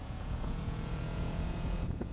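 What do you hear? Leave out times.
Kawasaki Ninja sport bike's engine running under way, heard from the rider's seat.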